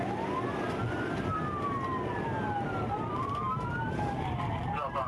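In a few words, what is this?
police siren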